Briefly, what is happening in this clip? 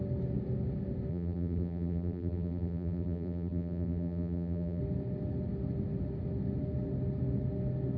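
Airliner cabin during taxi: the jet engines run at idle under a steady low rumble.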